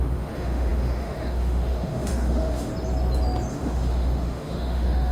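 Small birds chirping, short high calls scattered throughout, over a steady low rumble.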